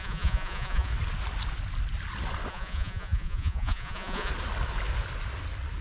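Wind rumbling on the microphone over splashing water as a conger eel is held in the shallows for release, with a few sharp clicks.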